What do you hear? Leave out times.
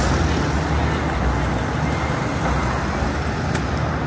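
City street traffic noise: a steady wash of passing road vehicles.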